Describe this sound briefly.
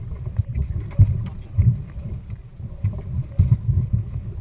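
Wind buffeting the microphone on an offshore boat: a low, gusting rumble that swells and dips.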